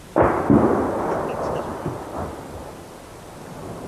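Distant weapon fire: two sharp reports about a third of a second apart, less than a second in, followed by a long rolling echo off the mountains that dies away over about two seconds.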